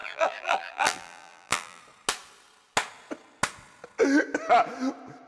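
A man laughing through five sharp smacks about two-thirds of a second apart. Breathy laughter comes first, and it breaks into an open, voiced laugh near the end.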